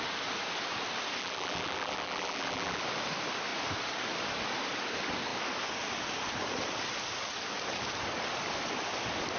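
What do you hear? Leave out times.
Whitewater rapids rushing and splashing close by, heard from a raft running through them: a steady, unbroken rush of water.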